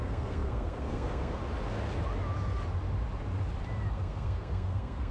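Sea surf washing up onto a sandy beach, a steady rush, with wind rumbling on the microphone.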